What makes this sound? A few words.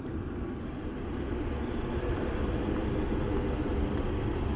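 ambience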